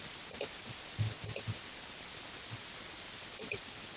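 Computer mouse clicking through presentation slides: three sharp double clicks, the first two a second apart and the last about two seconds later, over near silence.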